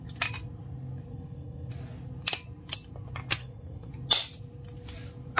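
Kitchen things handled on the counter as olive oil is got ready for the meat: about six separate sharp clicks and knocks, then a heavier thump at the end, over a faint steady hum.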